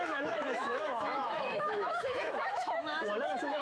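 Speech only: several people talking over one another in Mandarin.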